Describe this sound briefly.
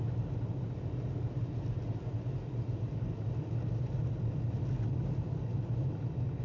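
Volkswagen Golf IV driving on a snow-covered road, heard inside the cabin: a steady low drone of engine and road noise.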